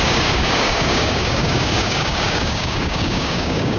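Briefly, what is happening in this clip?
Wind buffeting the microphone over small waves breaking on a sandy shore: a steady rushing noise with a heavy low rumble.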